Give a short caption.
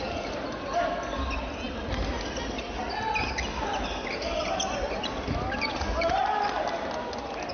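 Men's doubles badminton rally in an indoor hall: repeated sharp racket strikes on the shuttlecock, with short squeaks scattered through it.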